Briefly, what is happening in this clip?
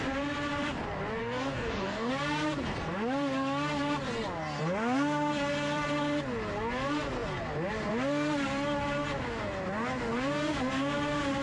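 Racing snowmobiles' two-stroke engines, several at once, revving up and falling back again and again as the sleds are throttled around a snocross track.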